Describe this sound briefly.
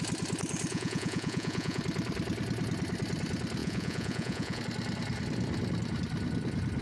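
Small outrigger fishing boat's engine running with a fast, steady beat.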